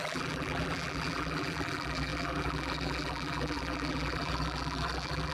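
Tractor's diesel engine running at a steady, even pitch as the tractor drives through a muddy puddle.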